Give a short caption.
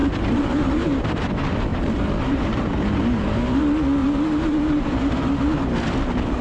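Yamaha YFZ450R race quad's single-cylinder four-stroke engine under hard throttle on a dirt trail, heard from on board. Its pitch rises and falls over and over as the rider gets on and off the throttle and shifts.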